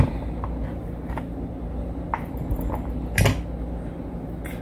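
Light metallic clicks and taps from handling a brass Evva 3KS lock cylinder during disassembly: a few scattered clicks, with one louder clink about three and a half seconds in.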